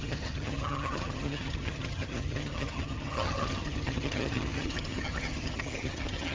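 Mountain bike riding fast down a rocky trail, heard on a helmet or chest GoPro: a steady rush of wind on the microphone over the rattle and rumble of tyres and frame on rocks, with two brief squeaks about half a second in and again a couple of seconds later.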